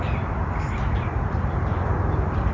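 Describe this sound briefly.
Birds calling.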